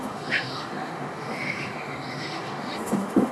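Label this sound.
duck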